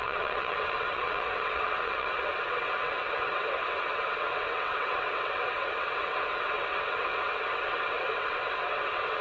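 Steady, even hiss of 10-metre band noise from an AnyTone AT-6666 radio receiving on upper sideband with the RF gain fully up, heard through the radio's speaker.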